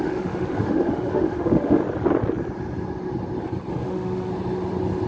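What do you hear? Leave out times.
An engine running steadily with a constant drone.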